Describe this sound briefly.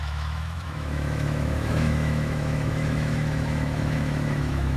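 Farmall Cub's four-cylinder flathead engine running steadily while it pulls a plow.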